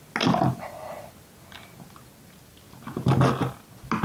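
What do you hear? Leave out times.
Stretchy slime squelching and letting out sharp pops of trapped air as a hand pushes down into it inside a jar.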